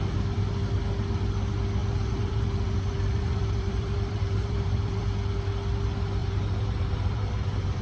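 Steady low machine hum with a thin, steady tone above it, unchanging throughout.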